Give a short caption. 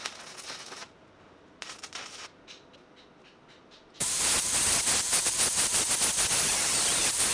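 Angle grinder running against steel in two long stretches, with a quiet gap between them that holds two short scrapes.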